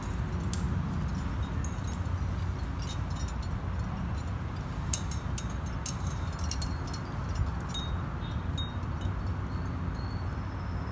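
Outdoor ambience: a steady low rumble with faint high clicks and a brief faint thin whistle near the end.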